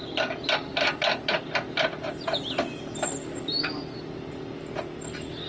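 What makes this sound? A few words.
ticking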